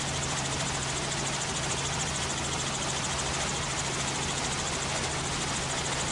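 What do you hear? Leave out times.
Helicopter in steady cruising flight, heard from inside the cabin: a continuous low engine and rotor hum over an even rushing noise.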